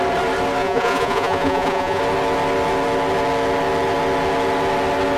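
Emergency alert siren held at one steady pitch with a stack of overtones, very loud.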